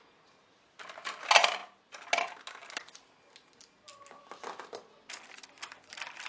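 Stationery being handled on a desk: a run of rustles and light clacks as highlighters and pens are picked up and moved about, loudest a little over half a second in.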